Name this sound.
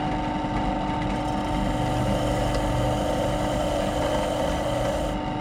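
drill press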